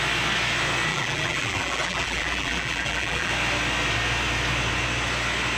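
Straight-line glass edging machine with nine grinding-wheel motors running steadily, a glass sheet on its conveyor for flat polished edging. A brief louder noise rises out of the steady run about one and a half seconds in.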